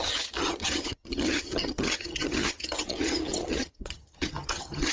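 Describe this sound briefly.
Close-miked crunching and chewing of a flaky puff-pastry pie, a dense run of crisp crackles with a few short pauses.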